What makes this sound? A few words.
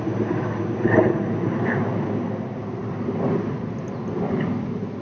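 engine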